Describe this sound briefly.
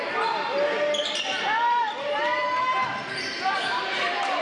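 A basketball bouncing on a hardwood gym floor during live play, with many overlapping voices of players and spectators shouting and calling out. The sound echoes around a large gym.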